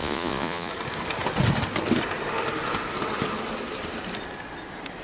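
Hornby OO gauge model of a Princess Coronation Class steam locomotive running around the layout, with faint clicks of its wheels on the track. It runs smoothly, with no grinding noises or stuttering.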